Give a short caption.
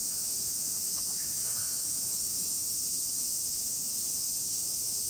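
Summer cicada chorus: a continuous, high-pitched, hissing drone that holds steady throughout.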